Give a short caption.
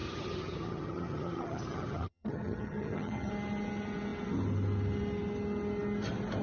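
Hydraulic iron-chip briquetting press running: a steady hum from its hydraulic power unit.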